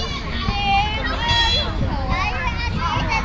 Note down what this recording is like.
Birdsong, in the Park, The weather is very hot, Children and the elderly, Binaural recordings